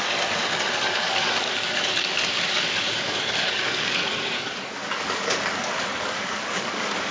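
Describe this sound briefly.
Several model trains running round a layout.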